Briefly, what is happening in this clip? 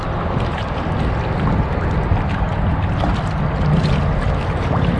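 Wind buffeting the microphone in a steady low rumble, with choppy water slapping and splashing around the kayak.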